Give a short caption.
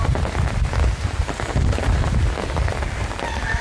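Steady rain falling.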